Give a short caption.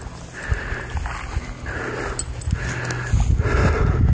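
Heavy, rhythmic breathing with footsteps through dry grass while climbing a slope.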